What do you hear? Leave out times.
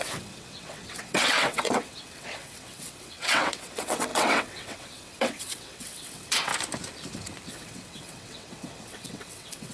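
Foundry molding sand being scooped, riddled through a screen and worked by hand into a flask.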